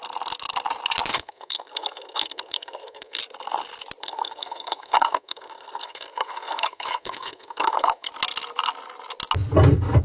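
Screws being undone and the sheet-metal top cover of a Glitter 811H spot welder's case handled and lifted off: scattered light clicks, scrapes and rattles of metal. Two sharper clacks come about five and eight seconds in. A low, fuller sound starts near the end.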